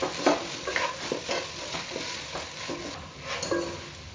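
A wooden spatula stirring and scraping chunks of chicken and grated coconut around a nonstick frying pan, with a light sizzle of the dryish mixture frying. Sharper scrapes against the pan come every second or so.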